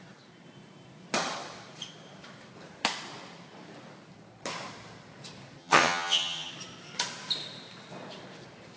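Badminton rackets hitting a shuttlecock several times, sharp smacks that echo in the hall and come quicker in the second half, with brief squeaks of court shoes on the floor.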